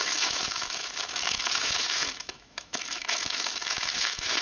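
Clear plastic film and a plastic biscuit tray crinkling as they are pulled and handled, with a short pause about two seconds in.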